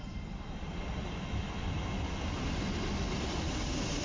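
TransPennine Express Class 802 train approaching along the platform, its rolling noise growing steadily louder as it draws near and passes alongside.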